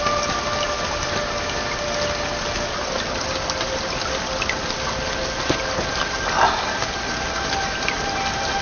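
Steady rain falling and streaming off a roof edge, a continuous hiss scattered with sharper individual drips.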